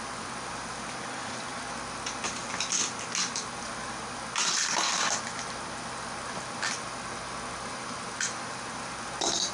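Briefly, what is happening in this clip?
Plastic parts of a Hot Wheels Scorpion Takedown track set clicking and clattering as it is handled and played.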